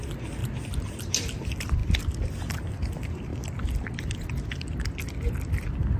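French Bulldog chewing raw chicken, with many short wet crunches and lip smacks in quick succession.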